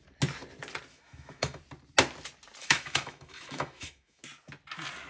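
Hard plastic Cloudees cloud case being opened and handled: a series of sharp plastic clicks and knocks as the lid is pried off and the case and its parts are set down on a table, with a short rustle near the end.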